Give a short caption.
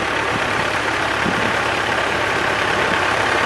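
Massey Ferguson 165 tractor's engine working steadily under load, pulling a three-furrow plough through the soil.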